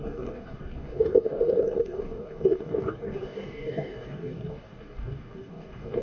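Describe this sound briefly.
Scuba regulator breathing underwater: a short hissing inhale.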